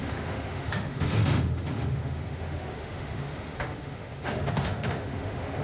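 Metal shoe-sole moulds clanking and sliding on a steel worktable: a cluster of knocks about a second in and more in the last two seconds, over a steady machine hum.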